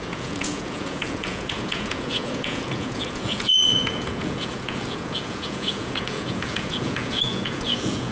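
Chalk writing on a blackboard: short taps and scratches as letters are formed, with a sharp high chalk squeak about three and a half seconds in and a shorter one later.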